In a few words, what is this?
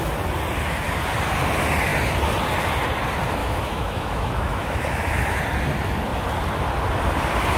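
traffic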